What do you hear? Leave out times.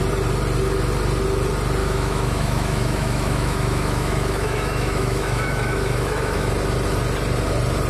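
Electric screw oil expeller running steadily while pressing candlenut kernels, a continuous low mechanical drone.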